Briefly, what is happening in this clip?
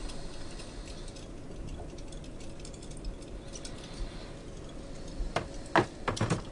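Small metal fasteners hung on wire clinking and rattling as they are handled in a bucket of plating-prep liquid.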